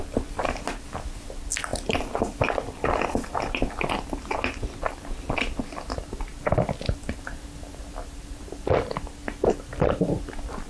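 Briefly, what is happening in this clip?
Close-miked chewing and biting of soft layered strawberry crepe cake: an irregular run of short, wet mouth clicks and smacks.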